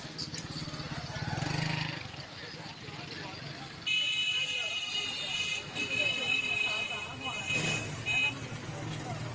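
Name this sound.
vehicle horn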